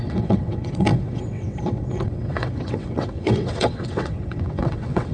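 Car door being unlatched and swung open: a series of sharp clicks and knocks from the handle and latch, the loudest about three and a half seconds in as the door comes open.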